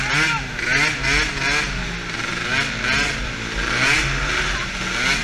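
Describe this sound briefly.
Small engine of a DRR 50 youth quad revving up and down over and over as it races around a dirt track.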